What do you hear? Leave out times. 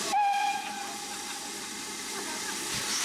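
A steam-hauled passenger train rumbling past along the platform, wheels knocking over the rails.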